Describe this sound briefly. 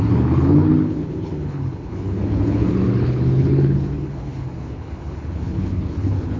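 An engine running past.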